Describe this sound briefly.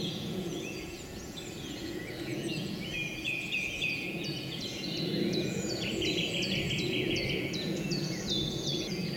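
Spring woodland bird chorus: several small birds singing at once, with rapid trills and quick runs of repeated notes, over a steady low rumble.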